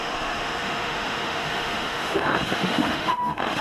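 Radio static hiss, as of a radio being tuned between stations; from about halfway in, snatches of voices and a short steady tone break through the static.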